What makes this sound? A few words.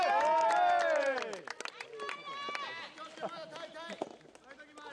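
cheering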